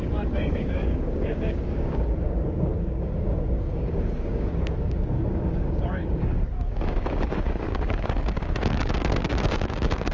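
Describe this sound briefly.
Light aircraft's engine and propeller heard from inside the cabin during the climb: a loud, steady low drone.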